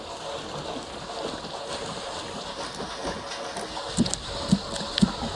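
Liquid pouring steadily from a 2.5-gallon plastic jug into a spray tank's fill opening, faint, with a few short glugs near the end.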